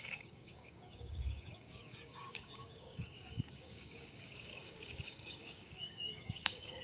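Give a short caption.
Countryside evening ambience: birds chirping and insects calling. There are two sharp clicks and a few dull low thumps.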